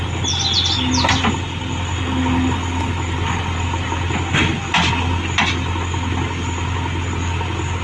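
Diesel engines of a JCB 3DX backhoe loader and a tractor running steadily with a low hum. Birds chirp about half a second in, and a few sharp knocks stand out, the loudest two close together about halfway through.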